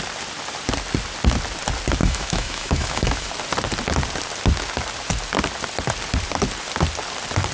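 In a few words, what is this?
rain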